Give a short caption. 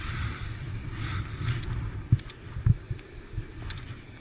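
Wind buffeting the microphone of a kite buggy running fast over sand, a gusty low rumble.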